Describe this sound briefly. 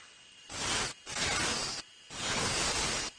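Bowl gouge cutting a spinning sugar pine blank on a wood lathe.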